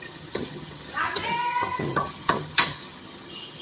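Onions sizzling as they are stir-fried in a wok over a gas flame, with a spatula scraping and knocking against the pan several times.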